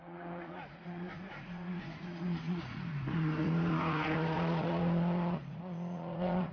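Race car engine at high revs climbing a hill road, growing louder and passing close by about three and a half seconds in, then dropping away; another car's engine comes in near the end.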